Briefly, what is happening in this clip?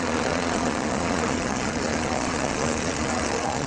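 Airbus A350-900's Rolls-Royce Trent XWB turbofans roaring as the airliner passes close overhead in a display flight.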